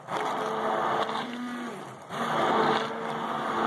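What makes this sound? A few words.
hand blender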